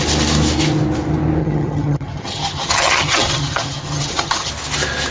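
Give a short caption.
Coarse non-iodized sea salt poured onto chicken slices and salt in a plastic tub: a granular hissing patter.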